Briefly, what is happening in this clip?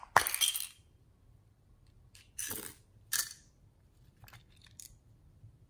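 Irregular clicks, taps and short rustles of small plastic toys and containers being handled and set down.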